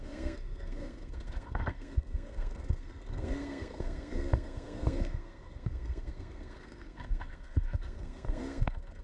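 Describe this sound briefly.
Off-road dirt bike engine revving up and down over and over as it is ridden hard in a race, with thumps and rattles from the bike hitting rough ground under a constant low rumble.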